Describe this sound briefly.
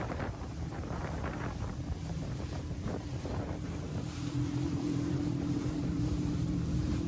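Motorboat engine running under way.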